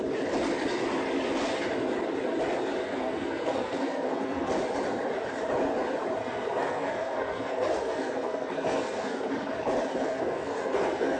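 Tokyo Metro 07 series electric train running at speed: a steady, loud rumble of wheels on rail and motor noise, with occasional clacks over rail joints.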